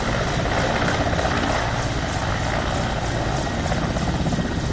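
Large helicopter hovering low and descending to land, its main rotor thudding about four times a second over the loud rush of turbine and downwash.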